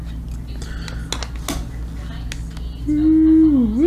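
A few light clicks and taps of hard plastic card holders being handled on a table, then near the end a person's voice holds one long note for about a second, dipping and rising at the end.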